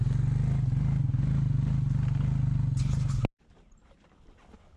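Small vehicle engine running steadily close by, of the kind on an ATV or utility vehicle, then cut off suddenly about three and a half seconds in, leaving faint outdoor sounds.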